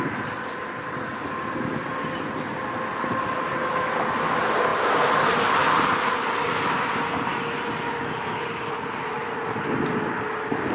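A train rolling past with a steady rumble of wheels on the rails, over a faint high steady whine that slowly drops in pitch.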